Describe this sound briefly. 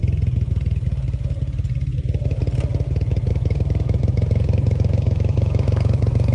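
Small motorcycle engine running steadily while riding along a dirt road, heard from the rider's seat.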